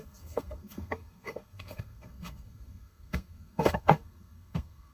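Light taps and knocks of walnut pieces being handled and pressed into place as a table frame is fitted together by hand, with two louder knocks close together around four seconds in.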